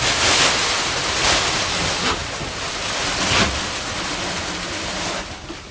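Polythene sheeting rustling and crinkling as it is handled and draped over pots, in irregular swells.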